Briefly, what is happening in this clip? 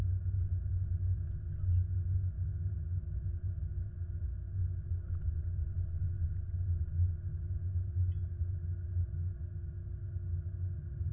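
Flight-deck noise of an Airbus A330-200 on its landing rollout: a loud, steady low rumble with a constant hum over it, easing slightly as the aircraft slows.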